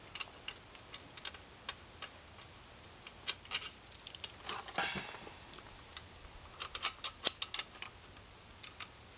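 Small metal clicks and ticks from a hand tool working the screw that holds a pet stroller's front wheel on, coming in irregular clusters, with a brief scrape about five seconds in and the densest run of clicks near the end.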